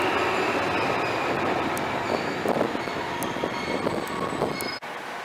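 TransPennine Express Class 68 diesel locomotive and Mk5a coaches running away along the platform. The rush of wheels and running gear slowly fades and falls in pitch, with brief faint wheel squeals and a few sharp clicks. About four and a half seconds in it cuts off abruptly to quieter station background.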